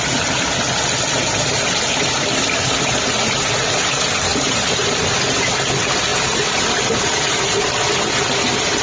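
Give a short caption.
Small forest stream running over rocks in little cascades: a steady rush of water.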